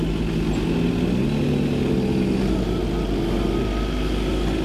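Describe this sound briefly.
Several motorcycle engines at low speed, the camera bike's supercharged Kawasaki Z H2 with its SC-Project exhaust among them, running with a steady low rumble while throttles are blipped, so the pitch rises and falls again and again.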